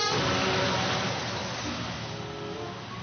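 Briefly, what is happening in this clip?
Scania tractor-trailer truck driving past on a road, engine and tyre noise loud.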